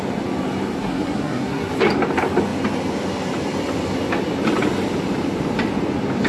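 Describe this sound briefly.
Tracked excavator's diesel engine running steadily at work, with occasional sharp knocks and clanks.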